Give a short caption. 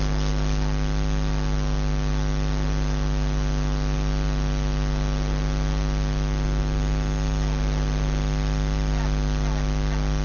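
Steady electrical mains hum, low and unchanging with a stack of overtones.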